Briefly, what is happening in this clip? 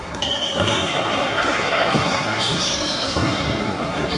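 Basketball play in an echoing gym hall: a few sharp bounces of the ball on the wooden floor, and sneakers squeaking in short high chirps as players cut and stop, with players' shouts.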